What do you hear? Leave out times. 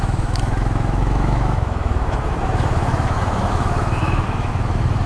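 Honda CB350's single-cylinder engine running steadily while the motorcycle is ridden, with road noise.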